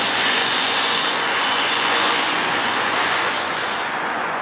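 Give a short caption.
NJ Transit push-pull train of Comet coaches, pushed by an ALP-46A electric locomotive at the rear, rolling past: a steady rush of steel wheels on rail.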